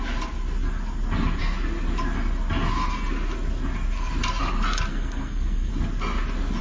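Small metallic clicks and taps as a spring is worked onto the throttle linkage of a generator carburetor by hand, with two sharper clicks about four seconds in, over a steady low hum.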